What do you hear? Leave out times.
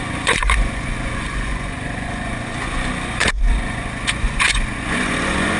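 ATV engine running while riding a woodland trail, revving up and dropping back several times.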